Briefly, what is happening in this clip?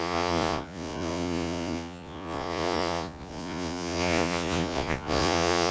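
Leather jacket rustling close against the helmet camera's microphone as the rider moves, in repeated soft swells.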